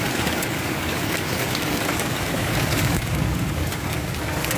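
Heavy rain pouring steadily, with many sharp ticks of drops striking hard surfaces.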